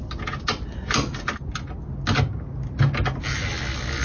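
A few sharp metallic clicks and taps of tools on the skid plate's centre bolt, then, from about three and a half seconds in, a cordless impact driver starts up and spins the bolt in with a steady whir.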